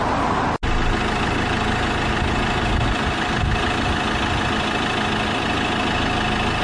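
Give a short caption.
A steady rushing noise that changes abruptly several times as one stretch gives way to the next.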